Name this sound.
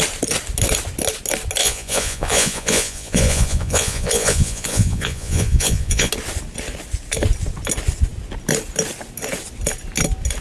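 hoe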